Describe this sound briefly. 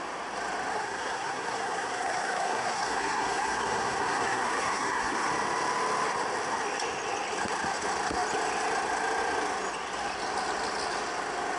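Racing go-kart's motor lapping a track.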